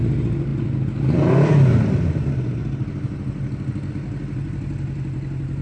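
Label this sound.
motorcycle engine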